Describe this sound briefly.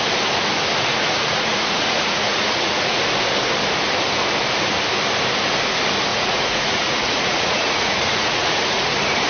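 Steady, even rushing noise with a faint low hum underneath; nothing stands out from it.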